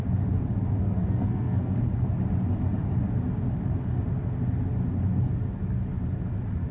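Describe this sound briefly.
Onboard noise of a DB class 612 diesel multiple unit running at speed.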